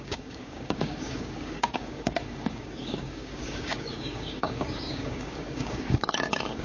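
Scattered clicks and knocks from handling close to a phone that has been set down, over a steady low hum.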